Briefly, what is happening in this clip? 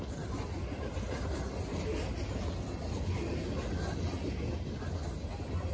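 Coal hopper cars of a freight train rolling past at speed: the steady noise of steel wheels running on rail.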